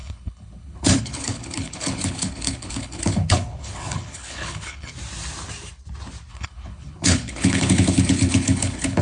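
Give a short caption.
Sewing machine stitching through raincoat fabric in several short runs that stop and start, each beginning with a sharp click, over the first two-thirds.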